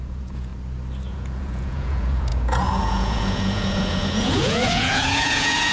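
Small FPV drone's brushless motors and propellers. A low hum changes about two and a half seconds in to a higher whine as the props spin up, then the whine rises steeply and grows louder as the drone throttles up to lift off.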